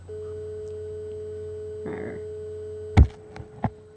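A steady hum at one fixed pitch starts suddenly just after the beginning and holds. About three seconds in comes a loud sharp knock, followed by two lighter clicks.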